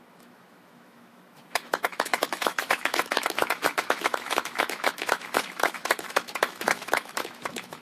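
A few people clapping their hands, starting about one and a half seconds in and stopping near the end.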